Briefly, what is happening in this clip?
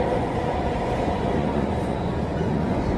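Inside a Circle Line C830 Alstom Metropolis metro train running between stations: a steady rumble of wheels on rail.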